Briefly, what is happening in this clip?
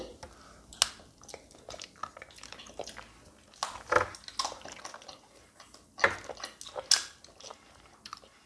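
Two children eating chocolate-coated Magnum ice cream bars: irregular sharp clicks and smacks of biting, licking and chewing.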